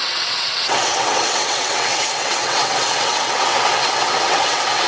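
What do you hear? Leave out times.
The two GE90-115B turbofans of a Boeing 777-300ER running at taxi power: a steady jet whine over a hissing rush.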